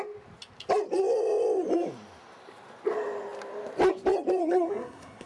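Great Swiss Mountain Dog barking: a short bark, then long, drawn-out barking calls about a second each, one trailing off downward in pitch, with a few sharp knocks in between.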